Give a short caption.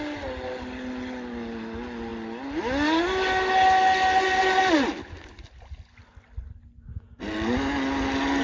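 Feilun FT011 RC speedboat's brushless motor whining as it runs on the water.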